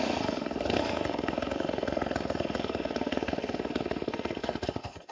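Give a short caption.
Stihl MS070 two-stroke chainsaw coming off full throttle.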